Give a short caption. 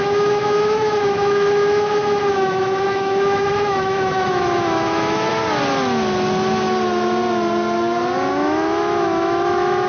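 4-inch FPV quadcopter's HGLRC 1303.5 4500kv brushless motors and propellers whining steadily in flight, picked up by the onboard camera.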